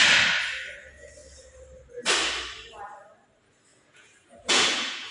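An athlete's sharp, forceful breaths, one with each barbell lift: four hissy bursts about two seconds apart, each fading over half a second, with a short voiced grunt about midway.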